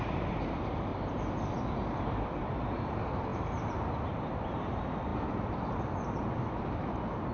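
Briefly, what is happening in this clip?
Outdoor ambience.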